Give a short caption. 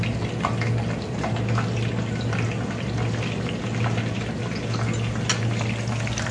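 Boiled chicken thigh pieces sizzling and crackling steadily as they fry in hot oil in a frying pan, over a steady low hum.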